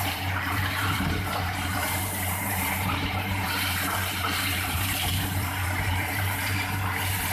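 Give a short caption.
Borewell drilling rig running steadily: a deep, even engine hum under the continuous rushing hiss of water and slurry being blown up out of the bore around the drill pipe.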